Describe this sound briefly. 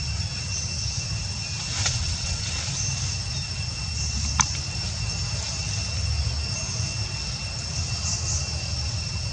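Outdoor ambience: a steady high-pitched two-tone drone over a low rumble.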